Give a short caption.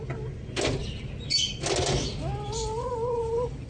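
Chickens clucking and pecking.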